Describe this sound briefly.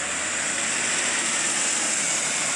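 Tractor's diesel engine running steadily under load in the surf, mixed with the continuous rush of breaking waves and wind on the microphone.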